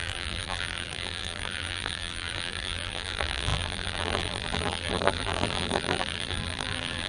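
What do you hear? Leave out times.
A steady night chorus of frogs calling.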